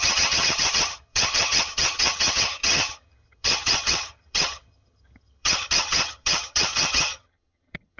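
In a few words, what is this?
airsoft gun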